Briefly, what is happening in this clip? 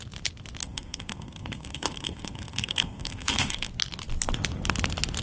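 Fire crackling.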